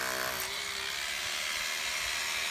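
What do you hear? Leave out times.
A power tool's motor running in spells, its whine rising and falling in pitch as it speeds up and slows down.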